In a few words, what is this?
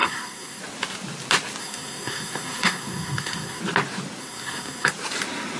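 pin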